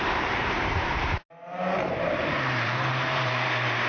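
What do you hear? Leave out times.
Sports car engines pulling away hard, in three cut-together clips.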